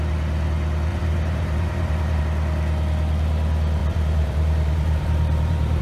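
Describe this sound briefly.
John Deere tractor engine idling steadily with a deep, even drone.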